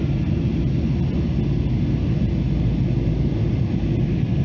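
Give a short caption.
Steady low rumble of a Boeing 737-800's CFM56-7B jet engines and airflow in flight, heard from inside the passenger cabin.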